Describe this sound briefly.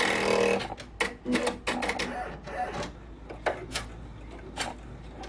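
Ricoma embroidery machine stitching at speed, a dense, fast run of needle strokes tacking down chunky chenille yarn.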